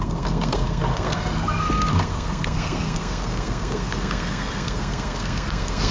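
Wind buffeting an action camera's microphone, a steady rushing rumble, with a few faint clicks and a brief whistling tone about two seconds in.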